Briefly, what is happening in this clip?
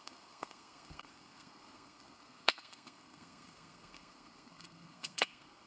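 Campfire crackling.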